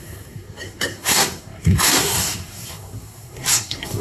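A mouthful of red wine being sipped and slurped, with air drawn through it in a few short hissing bursts. There is a soft low thump about two seconds in as the wine glass is set down.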